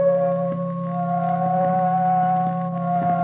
Hynningen - Hynningen - by Werner Nekes, Soundtrack Anthony Moore 1973
Fragment aus dem Soundtrack von Hynningen, 1973, einem Film von Werner Nekes, Musik von Anthony Moore.
Hynningen ist Teil von Diwan, fünf eigenständigen Filmen über Landschaft, einsame Häuser und ihre Bewohner.
Aus einer E-mail von W.Nekes:
"Also Hynningen ist der Name des
Hauses (alte Schreibweise Honungstakan = Honigdach übersetzt). Viele
allein liegende Häuser und Gehöfte tragen einen eigenen Namen, in der
Nähe sind mehrere Häuser zusammengefaßt unter dem Namen Tegen. Tegen
wird unter Sillerud erkannt und insgesamt gehört es postalisch zur
Gemeinde 67200 Årjäng, nah der Norwegischen Grenze auf der Höhe Karlstad-Oslo. beste Grüße Werner"